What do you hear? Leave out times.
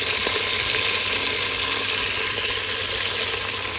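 Food frying in hot oil in a pan.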